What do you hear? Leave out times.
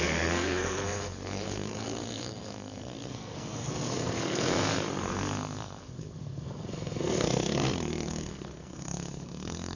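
Off-road dirt bike engines revving hard as a string of bikes races past close by, one after another. Each pass swells and fades, with the engine pitch gliding up and down as riders work the throttle through the corner.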